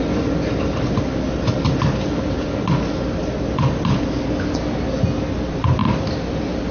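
Light sharp clicks, several in quick pairs, as toothpicks are pushed into a raw, crisp lotus root to pin its cut end back on.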